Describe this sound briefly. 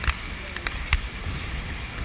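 Speed-skate blades scraping and hissing over the ice stroke after stroke, with frequent sharp clicks, under a low rumble of air rushing past the microphone.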